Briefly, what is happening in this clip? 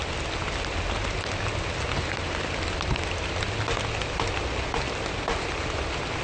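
Rain falling steadily on leaf litter and wood.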